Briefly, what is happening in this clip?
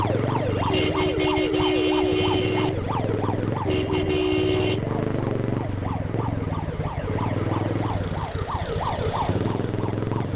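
Ambulance siren sounding close by in a fast, continuous up-and-down yelp, with a motorcycle engine running underneath.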